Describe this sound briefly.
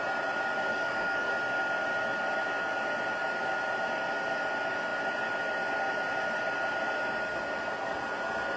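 Embossing heat tool blowing hot air steadily, a rush of air with a thin steady whine, melting embossing powder on a stamped sentiment.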